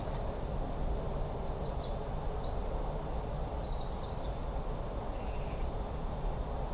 3 minute recording of my back garden recorded on a Yamaha Pocketrak
Dorridge, Solihull, UK, 13 August 2013